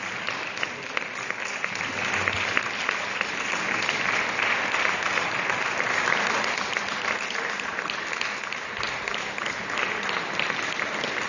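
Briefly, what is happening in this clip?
Audience applause.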